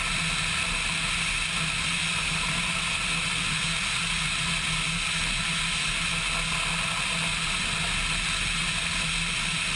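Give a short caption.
Motorcycle engine running steadily at road speed, mixed with wind and road noise, heard from a camera mounted on the bike.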